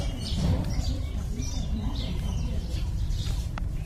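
Small birds chirping over and over in short high notes, over a steady low background rumble.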